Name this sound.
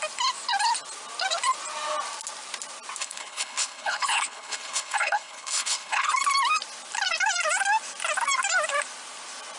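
animal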